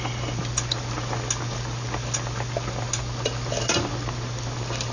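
A metal tin can clinks once against a cooking pot about four seconds in, as condensed cream of chicken soup is emptied from it, with a few faint ticks and a steady low hum underneath.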